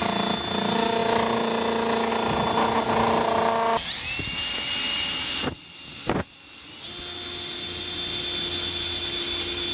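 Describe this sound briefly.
Power drill with a twist bit drilling through the plastic hinge of a trash can lid: the motor whines steadily in several runs with short pauses.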